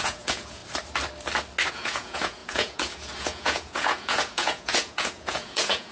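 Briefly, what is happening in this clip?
A deck of tarot cards being shuffled by hand.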